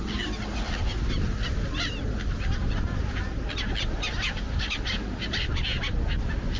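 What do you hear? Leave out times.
A flock of black-headed gulls calling, many short cries overlapping one another, over a steady low rumble.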